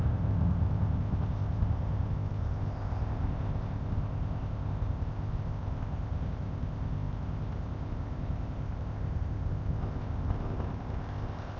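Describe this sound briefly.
City road traffic heard from a moving bicycle.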